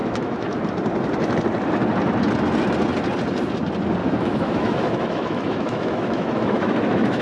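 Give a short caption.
Automatic car wash working over the car, heard from inside the closed cabin as a steady, loud, even rush.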